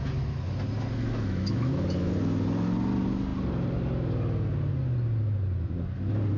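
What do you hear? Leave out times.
Toyota 1UZ-FE V8 of an off-road buggy revving up and easing off several times, its pitch rising and falling, heard from the open cockpit.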